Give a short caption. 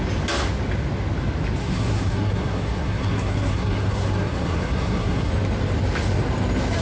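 City street ambience: a steady low rumble of traffic.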